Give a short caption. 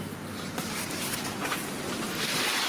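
A few faint clicks.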